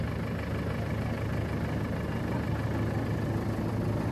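Engine of a road tourist train's locomotive-styled tractor unit idling steadily while the train stands still.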